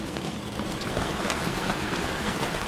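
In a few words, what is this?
rain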